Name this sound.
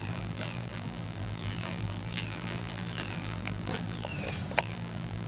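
bird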